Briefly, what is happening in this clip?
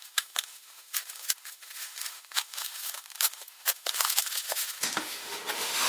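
Cardboard shipping box being cut and torn open by hand: many sharp scrapes, clicks and tearing of tape and cardboard flaps.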